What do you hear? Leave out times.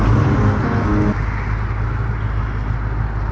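Classic American car engines running as the cars drive off slowly. First a Pontiac GTO's engine rumbles with a deep, steady note.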